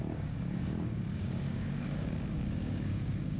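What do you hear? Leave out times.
ATV engines running close by, with a steady low drone underneath.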